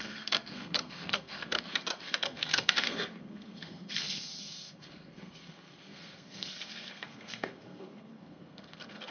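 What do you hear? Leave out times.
Scissors cutting out a paper sewing pattern.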